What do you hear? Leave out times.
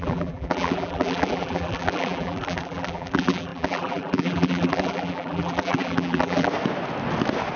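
Professional fireworks display firing without pause: a dense, continuous crackle of launches and bursts.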